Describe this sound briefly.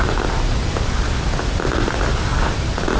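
Long polished fingernails scratching over a padded black leather hand-rest cushion: a dense, continuous scratching.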